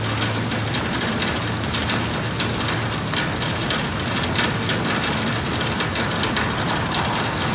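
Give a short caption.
Rain falling steadily, with scattered drops ticking irregularly over a soft hiss.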